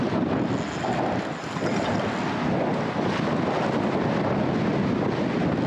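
Wind buffeting the microphone, a steady rush heaviest in the low end.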